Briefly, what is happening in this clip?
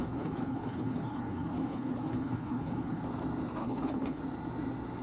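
Drill press running steadily, its twist bit drilling through a small steel armor plate.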